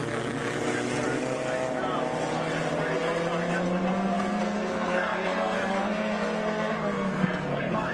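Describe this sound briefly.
A pack of four-cylinder Fast Four dirt-track stock cars racing around the oval, several engines running hard at once.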